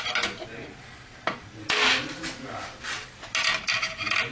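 Ball-peen hammer tapping a screwdriver to seat a tapered snap ring in its groove inside an aluminium automatic-transmission case (Ford 6R80). Scattered sharp metallic taps and clicks, the loudest about two seconds in with a short ring, then a brief scrape of the tool and a quick run of clicks near the end.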